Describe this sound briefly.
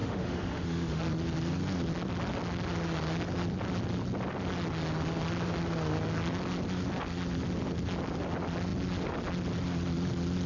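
Multirotor drone's motors and propellers whining steadily, heard from its own onboard camera, with the pitch wavering up and down as the flight controller keeps changing motor speeds to hold position in gusty wind. Wind buffets the microphone.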